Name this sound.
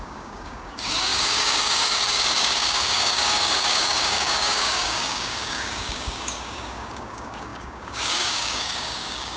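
pole saw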